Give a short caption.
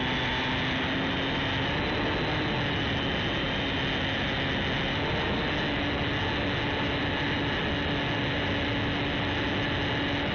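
Brushless electric motor and propeller of an XK DHC-2 Beaver RC plane heard from a camera mounted on it in flight: a steady whine under heavy wind rush on the microphone.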